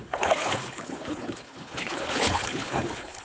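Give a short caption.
Choppy seawater sloshing and splashing against the side of a small boat, with wind buffeting the microphone.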